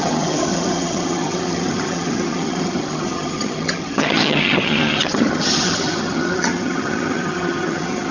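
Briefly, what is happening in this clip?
Automatic car wash heard from inside the car: a steady noise of spraying water and wash machinery.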